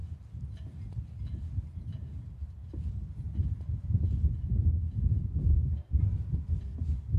Snug Harbor
Leave the cabin on a bitterly cold 5am in the San Juan Islands (Washington). Walk toward the dock, stopping at a loose metal sign. Surprise a sleeping blue heron. Step on a loose board. End on the dock to the gamelan chorus of sailboat riggings in the wind.